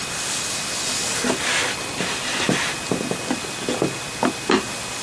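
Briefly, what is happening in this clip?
Tajine pot with a glass dome lid being set down on a wooden trivet.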